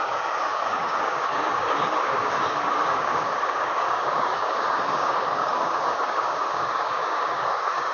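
Homemade waste-oil burner stove running, with an electric blower forcing air into the burning oil: a loud, steady rushing noise.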